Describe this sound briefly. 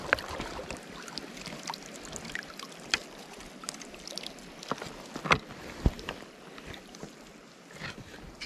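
Water splashing and sloshing in a shallow, stony creek, over a steady trickle, with scattered sharp clicks and knocks.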